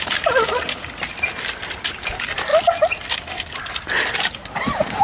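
Catahoula leopard dog giving a few short, high whines while its claws scrabble and scrape on tree bark as it climbs the trunk.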